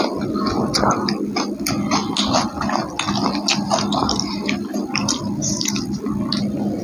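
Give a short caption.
Close-up chewing and biting of deep-fried puri flatbread with haleem, with many short, irregular crisp clicks over the chewing.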